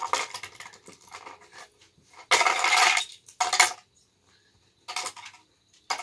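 Plastic Lego bricks clicking and clattering as they are handled and pressed onto a baseplate, in separate short bursts, the loudest a longer rattle about two and a half seconds in.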